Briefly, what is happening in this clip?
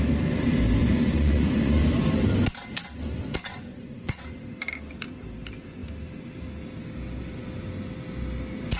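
Farrier work: scattered sharp metallic taps and clinks of hammers and steel tools, heard singly and in short clusters over a steady low hum.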